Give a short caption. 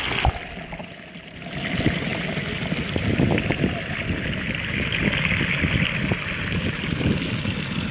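Shallow stream trickling over stones, heard at the surface.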